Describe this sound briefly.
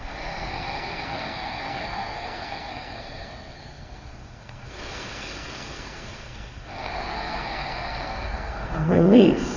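Slow, faint ujjayi breathing.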